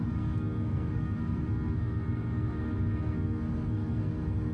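Boeing 737-800's CFM56-7B turbofan engine at takeoff thrust during the initial climb, heard from inside the cabin over the wing. It makes a steady, loud rumbling drone with several steady high tones over it.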